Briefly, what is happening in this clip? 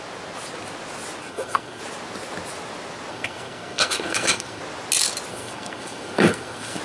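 Irregular plastic clicks and knocks as an Alienware M17x R3 laptop is handled and its plastic bottom cover is taken off, ending in a louder clatter with a few dull knocks as the cover comes away.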